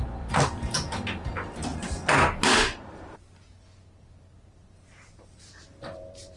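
A few sharp knocks and clacks of hard objects being handled, the loudest two in quick succession about two to two and a half seconds in, followed by only a few faint clicks.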